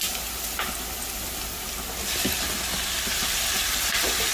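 Minced turkey frying in hot olive oil with browned onions and garlic: a steady sizzle, with a few light clicks of a utensil against the pan.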